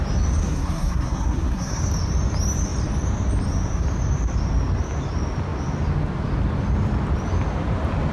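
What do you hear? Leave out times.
Street ambience of steady low traffic rumble.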